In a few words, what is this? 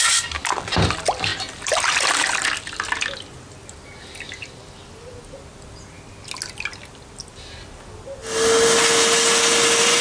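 sandblaster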